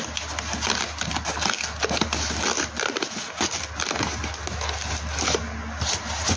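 Plastic packing tape being peeled off the seams of a styrofoam shipping box, a continuous run of irregular crackling and ripping.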